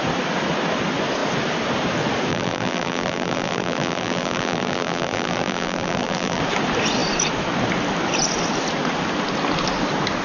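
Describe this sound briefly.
Shallow mountain creek running over rocks and cobbles in a steady rushing riffle, with a few faint short clicks here and there.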